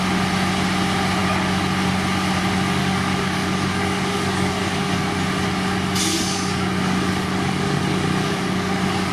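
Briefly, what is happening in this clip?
Heavy diesel construction machinery running steadily at a constant engine speed.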